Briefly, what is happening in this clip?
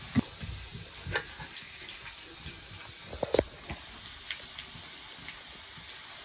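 A steady low hiss of cooking on a mud stove.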